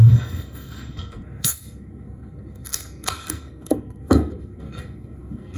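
An aluminium beer can being handled on a table, with a thump and a run of sharp clicks. Its pull tab cracks open about four seconds in, and the beer then starts pouring into a glass.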